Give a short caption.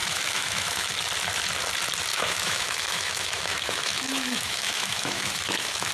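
Frog pieces deep-frying in a wok of hot oil: a steady sizzling hiss with scattered sharp crackles and pops.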